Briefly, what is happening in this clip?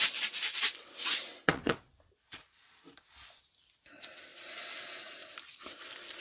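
Hand-twisted spice grinder grinding salt and pepper onto raw chicken.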